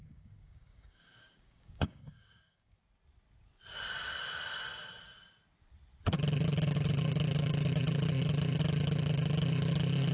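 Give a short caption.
Propane-fuelled pulse jet engine being started. There are two short bursts of hissing and two sharp clicks.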